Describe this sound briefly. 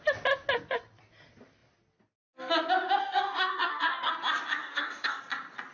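A person laughing in quick, repeated bursts.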